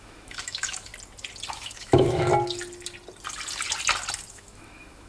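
Water poured from a glass jug into a pot of vegetables, splashing in uneven gushes as it covers them, with a single knock and a short ring about two seconds in.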